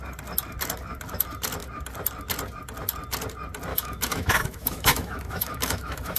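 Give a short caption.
Nelson stationary gas engine running with a rapid, irregular mechanical clicking and clatter over a steady low hum.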